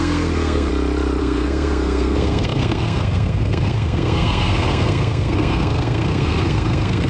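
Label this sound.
motorcycle engine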